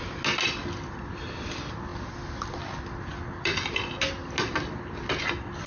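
Metal spoons and forks clinking and scraping on ceramic plates in scattered sharp clinks: a few about half a second to half a second in, a quiet spell, then a run of clinks from about four seconds, the loudest near the end.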